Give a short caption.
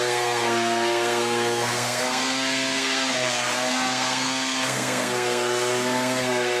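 Festool RS2E half-sheet orbital sander running on the outside of a wooden drawer. It makes a steady motor hum whose pitch wavers slightly.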